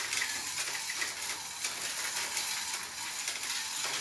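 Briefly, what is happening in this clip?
Steel hand chain of a 5-ton chain hoist rattling and clicking continuously as it is pulled hand over hand, lifting the engine out of the car.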